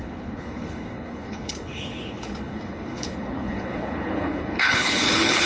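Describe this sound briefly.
Electric angle grinder with a cut-off disc, first running with a steady whine.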